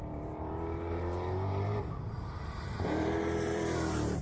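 Ford LTD's engine accelerating hard, the revs climbing for about two seconds, breaking off, then climbing again about three seconds in until it drops away near the end.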